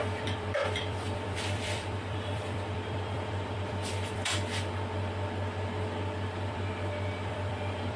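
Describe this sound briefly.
Steady low hum, with a few sharp clicks from tools and cake being handled on the counter.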